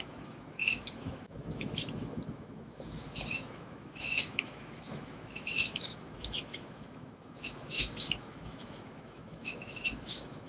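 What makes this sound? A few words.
knife cutting meat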